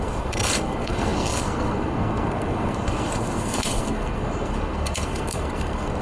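Scattered short clicks and crackles, one sharper click about four seconds in, over a steady low rumble.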